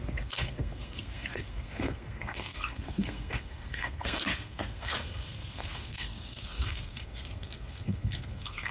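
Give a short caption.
A person chewing soft food with the mouth closed, heard close up: faint, wet mouth clicks and smacks at an irregular pace.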